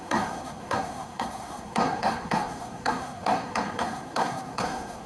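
Marker pen tapping and ticking against a writing board as words are written by hand, about a dozen sharp clicks at an uneven pace.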